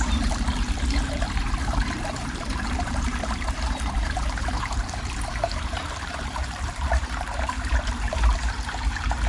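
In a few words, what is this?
creek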